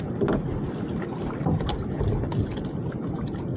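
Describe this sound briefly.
Water lapping and splashing against the hull of a small open boat, with a few short sharp knocks.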